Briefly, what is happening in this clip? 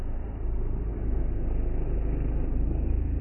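BTCC touring car engines passing.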